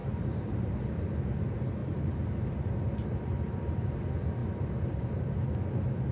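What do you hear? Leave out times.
Car driving at speed on a highway: a steady rumble of tyre, road and engine noise heard from inside the car, with a faint steady whine.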